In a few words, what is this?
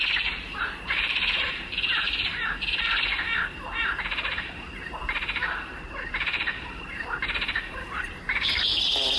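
animal calls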